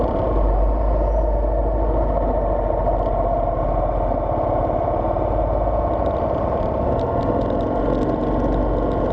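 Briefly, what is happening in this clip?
Steady engine and road noise of a moving vehicle.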